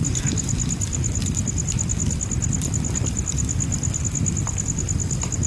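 A night insect trilling steadily: one high, rapidly pulsing note, with faint scattered crackles from the campfire underneath.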